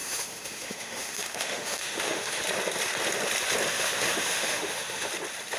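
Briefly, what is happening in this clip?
Golden retrievers running and splashing through a shallow creek.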